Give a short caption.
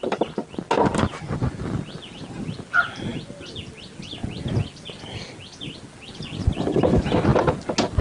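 Sped-up sound of screws being taken out of a CRT television's plastic back cover with a screwdriver: a few sharp knocks and clatter.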